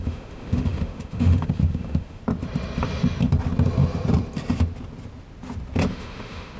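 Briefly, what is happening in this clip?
Hands moving plastic hoses and wiring around a water pump in a cramped floor compartment.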